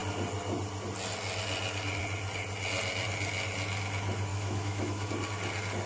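Motor-driven rotary vane pump of an espresso machine running with a steady low hum while its brass bypass screw is turned inward to raise the brew pressure from about 5 toward 10 bar. A higher whine joins about half a second in and holds.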